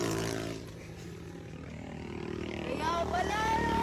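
Road traffic going by, a steady low engine hum that grows louder toward the end, with a high, wavering vocal sound from a person over it in the last second.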